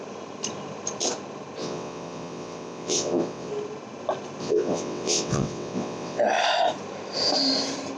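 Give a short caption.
Close-up eating sounds of a person eating rice and vegetable curry by hand: scattered wet chewing clicks and lip smacks.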